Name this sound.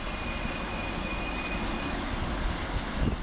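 diesel locomotive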